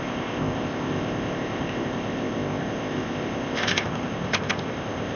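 Steady wash of sea surf against the rocks, with a few short sharp clicks a little past the middle.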